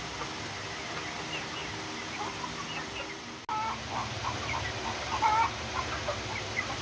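A flock of young Light Sussex chickens, about nine and a half weeks old, peeping and clucking over a steady low hum. The sound changes abruptly a little under three and a half seconds in, after which the calls are louder and more frequent.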